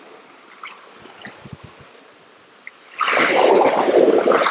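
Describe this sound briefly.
Seawater sloshing and gurgling in two spells.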